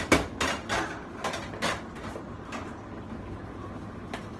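A spoon knocking and scraping seasoning out of a plastic mixing bowl into a cooking pot: a quick run of clacks and scrapes in the first two seconds, then a few lighter taps.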